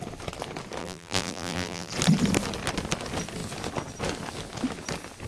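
Irregular rustling and soft clicking close to the microphone as a baby shifts about on a blanket beside it, growing busier about a second in.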